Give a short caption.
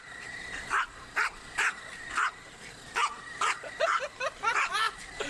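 Small dog yipping and barking excitedly as it chases a remote-control toy car.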